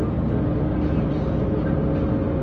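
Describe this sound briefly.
Cabin noise of a NEFAZ 5299 city bus under way, heard from inside: the steady drone of its Cummins ISBe six-cylinder diesel and Voith automatic gearbox, with a constant hum at two pitches over road and body noise.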